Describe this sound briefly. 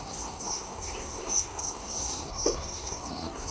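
Eastern kingbirds giving many short, high chirps scattered throughout, over a steady drone of insects.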